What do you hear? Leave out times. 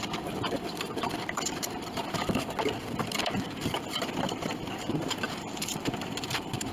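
Irregular light clicks and knocks of hand work on the back of an upright piano's soundboard: a glue applicator and jar being handled and rags wiping off glue, over a steady background noise.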